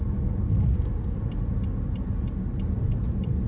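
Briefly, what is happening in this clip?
Car driving on a city road: steady low road and tyre rumble.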